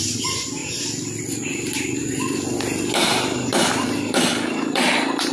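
Six sharp cracks at a walking pace, roughly half a second apart, starting about halfway through: footsteps crunching dry leaf litter on a forest floor. A low steady drone runs beneath them.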